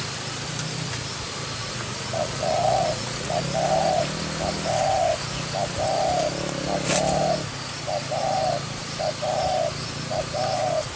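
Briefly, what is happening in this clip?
Spotted doves calling.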